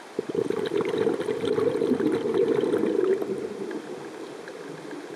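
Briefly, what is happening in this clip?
A scuba diver breathing through a regulator, heard underwater.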